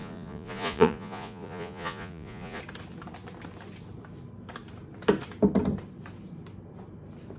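Handling sounds of cotton shorts and sewing things on a wooden tabletop: fabric being moved, with scattered light clicks and a few sharper knocks, one about half a second in and a cluster of two or three around five seconds in.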